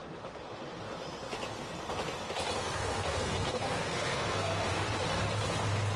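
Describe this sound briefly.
JR Shikoku 2700 series diesel express train approaching and passing close by, growing steadily louder.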